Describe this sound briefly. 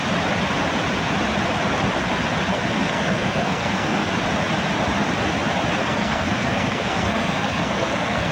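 A waterfall: a curtain of water pouring over a rock ledge and splashing into a foaming pool, a steady, even rushing with no change in level.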